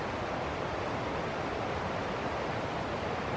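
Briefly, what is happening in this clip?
River water rushing over rocks and a small ledge cascade into shallow rapids, a steady, even rush of white water.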